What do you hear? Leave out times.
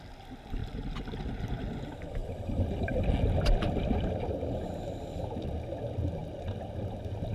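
Scuba regulator breathing heard underwater.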